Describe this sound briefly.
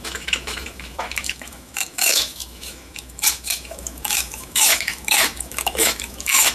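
Raw celery stalk being chewed close to the microphone: a continual run of crisp, fibrous crunches.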